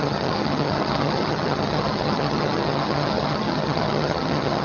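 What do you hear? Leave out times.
A fast, rocky river rushing over rapids: a steady, unbroken rush of white water.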